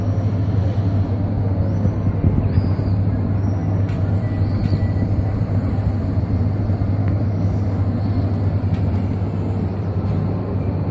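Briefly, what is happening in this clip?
Steady low hum and rumble of shop refrigeration: the compressors of refrigerated display counters and a chest freezer running. A few faint, short high chirps come through over it.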